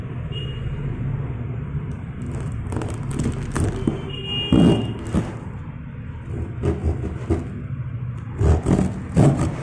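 Serrated kitchen knife sawing and scraping through the tape and plastic wrapping of a parcel, in irregular rasps and crinkles, loudest about halfway through. A steady low hum sits underneath.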